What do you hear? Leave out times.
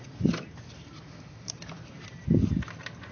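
Scattered metal clinks and light clicks of a spark plug socket and extension being worked in the engine's spark plug tubes while new spark plugs are seated.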